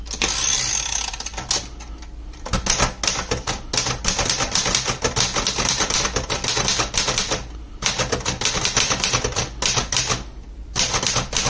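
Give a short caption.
Typing on a 1951 Royal Quiet DeLuxe manual portable typewriter: quick runs of key and typebar strikes in bursts with short pauses between words.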